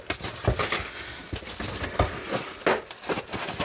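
Mailed package being opened by hand: scattered handling clicks and taps from the packaging, the sharpest nearly three seconds in.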